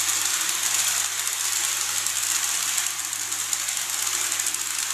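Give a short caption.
N-scale model trains running on the layout's track: a steady, high whirring hiss from the small motors and the wheels on the rails, with a low steady hum underneath.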